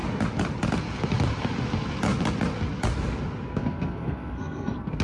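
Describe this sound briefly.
Fireworks display.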